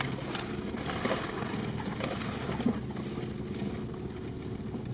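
Inside a moving ZAZ-968M: its rear-mounted air-cooled V4 engine running steadily under load, with the body knocking and rattling over a rough, rutted track. One sharper knock comes about three seconds in.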